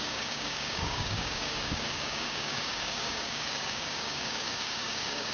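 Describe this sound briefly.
Heavy thunderstorm rain pouring steadily with gusting wind.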